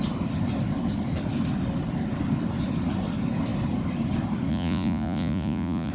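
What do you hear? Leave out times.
A steady low rumbling hum runs unbroken throughout, with faint scattered high-pitched clicks and crackle over it.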